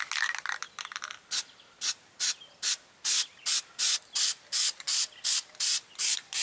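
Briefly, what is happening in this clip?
Aerosol can of Rust-Oleum Rust Reformer being shaken, the mixing ball rattling inside.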